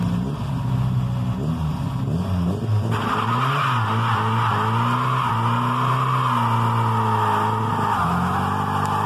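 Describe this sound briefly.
FSO 125p's 1.5-litre four-cylinder engine revving and wavering in pitch as it spins a rear wheel in a burnout, held to about 2000–3000 rpm because it is still on choke.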